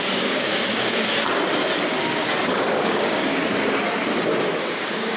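Radio-controlled race trucks running laps on an indoor track: a steady hiss of motors and tyres with thin high whines that rise in pitch as they accelerate, and two sharp knocks about one and a half and two and a half seconds in.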